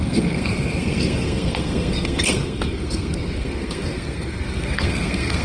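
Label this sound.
vehicle engine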